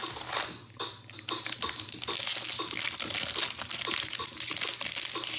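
Foil wrapper of a Donruss soccer trading-card pack crinkling as it is handled and worked open by hand: scattered crackles at first, then continuous crinkling from about two seconds in.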